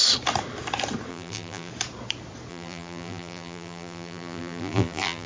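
A baseball card pack's wrapper torn open with a short rip, followed by scattered light clicks and rustles of the cards being handled, and two brief rustles near the end.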